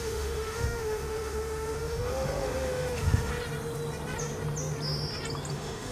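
Electric motors and propellers of a radio-controlled ground-effect vehicle model heard at a distance as a steady buzz that wavers slightly in pitch, while the model runs across bumpy water.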